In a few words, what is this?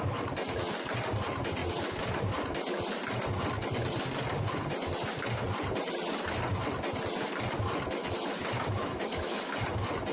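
machine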